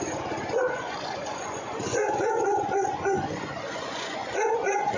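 A dog barking in short runs: one bark about a second in, a quick string of barks a little after two seconds, and another string near the end. Under it a heavy truck engine runs steadily.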